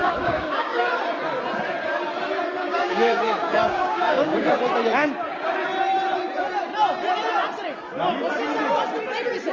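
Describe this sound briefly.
Many members of parliament talking over one another in a large, echoing chamber: a steady din of overlapping voices with no single speaker standing out.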